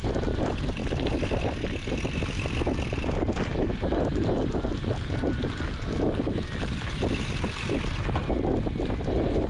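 Wind rushing over an action camera's microphone as a mountain bike rolls along a dirt singletrack, with steady tyre rumble and frequent small knocks and rattles from the bike going over bumps.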